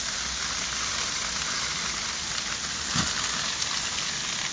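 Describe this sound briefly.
Small hail falling steadily on grass, parked cars and the shelter roof: a dense, even hiss of pellets.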